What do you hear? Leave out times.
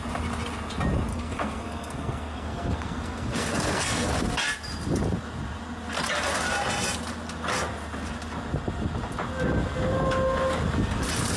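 Hydraulic orange-peel grapple crushing and tearing the sheet-metal cab of a wrecked truck: repeated crunches, bangs and scrapes of metal, with a few short metallic squeals, over the steady low running of the grapple machine's engine.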